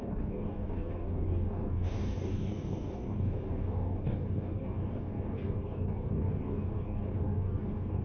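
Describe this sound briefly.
Cabin sound of a Mercedes-Benz Citaro single-deck bus on the move: a steady low diesel engine drone with road rumble.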